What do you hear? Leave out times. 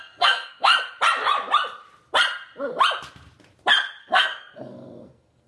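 Shih tzu barking in quick runs of three to five sharp barks, with low growls between some of the runs.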